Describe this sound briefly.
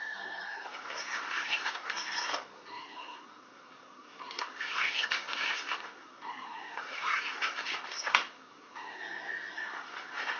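Cat's Meow battery-powered cat toy running: its hidden wand scurries under the nylon skirt in bursts of rustling over a thin, steady motor whine.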